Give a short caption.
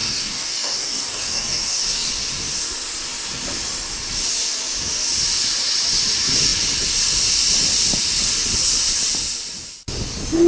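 Steam locomotive 50 2988, a German class 50 2-10-0, hissing steam as it stands.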